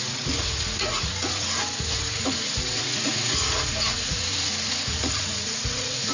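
Chopped onion, tomato and capsicum sizzling in hot oil in a non-stick kadai while a spatula stirs and scrapes them, with short clicks of the spatula against the pan.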